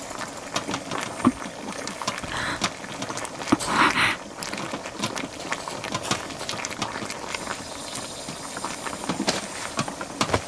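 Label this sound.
gas burner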